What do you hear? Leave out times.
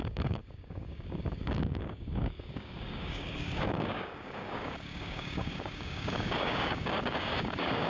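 Wind buffeting the microphone on a moving motorcycle, mixed with engine and road rumble, rising and falling in gusts as it climbs a mountain road.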